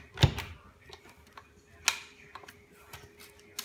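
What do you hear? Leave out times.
A few knocks and clicks as the cup is handled and seated on a NutriBullet Rx blender base.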